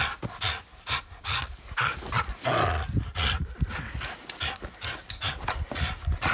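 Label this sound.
dog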